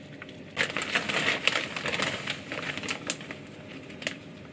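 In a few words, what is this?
plastic bag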